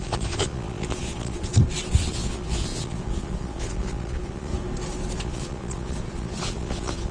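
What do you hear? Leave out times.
Basketball trading cards being handled and sorted: soft rustling and flicking of card stock, with scattered light taps and a few sharper clicks, over a steady low hum.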